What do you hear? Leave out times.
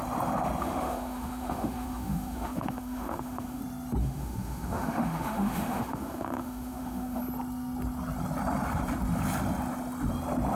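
Sea water slapping and splashing against the hull of a drifting fishing boat, in irregular flurries with scattered knocks, over a steady low hum.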